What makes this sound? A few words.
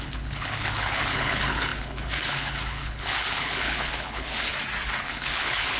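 cleaning paste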